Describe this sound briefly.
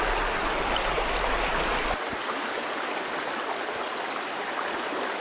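Small rocky stream flowing, a steady rush of water over stones.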